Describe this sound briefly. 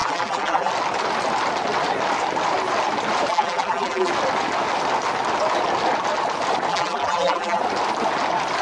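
Hooves of a tight pack of Camargue horses clattering continuously on an asphalt road, mixed with the shouting of a crowd running alongside.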